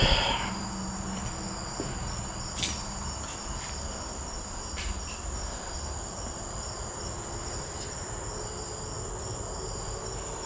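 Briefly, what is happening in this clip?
Crickets chirping steadily, a continuous high-pitched trill.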